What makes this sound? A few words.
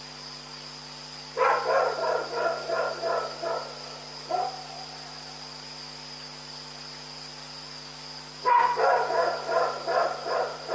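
dog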